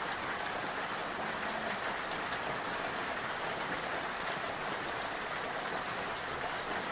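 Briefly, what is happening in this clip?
Steady rain falling.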